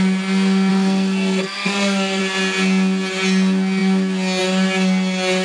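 Electric random orbital sander running steadily as it sands hardened body filler on a steel door panel, its motor giving a constant whine over a gritty hiss. The sound briefly dips about one and a half seconds in.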